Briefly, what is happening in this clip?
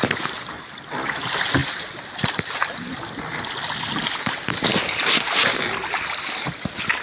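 Wooden rowboat under oars: the oars knock in their tholes and splash in the water.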